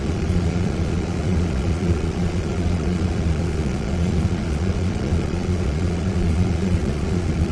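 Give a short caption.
Ford Fiesta idling while standing still, heard inside the cabin: a steady low hum and rumble.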